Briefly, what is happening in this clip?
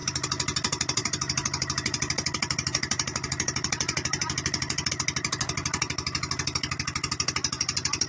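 Honda engine of an outrigger pumpboat running steadily under way, a loud, rapid, even beat.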